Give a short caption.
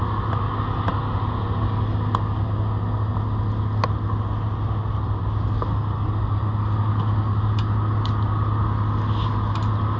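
A steady low mechanical hum, with a few faint clicks as gloved hands pick thorns out of a knobby fat-bike tyre.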